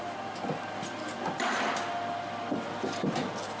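A short scrape about one and a half seconds in, then a few light clicks, as gloved hands handle an ignition coil and its plastic connector on the engine.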